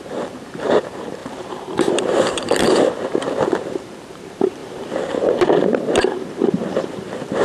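Footsteps crunching and scraping over debris on an abandoned auditorium floor, with clothing and gear rustle; the densest crunching comes about one and a half to two and a half seconds in, and two sharp clicks or knocks stand out about five and a half seconds in.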